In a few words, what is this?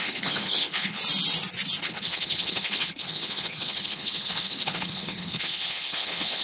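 hiss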